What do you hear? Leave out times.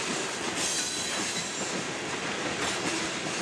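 Covered hopper cars of a grain train rolling past, their steel wheels clattering steadily over the rail joints, with a few brief high wheel squeals.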